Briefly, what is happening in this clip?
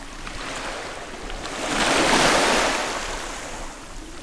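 Sea waves washing onto a shore: a steady wash of surf with several swells of louder hiss as waves break.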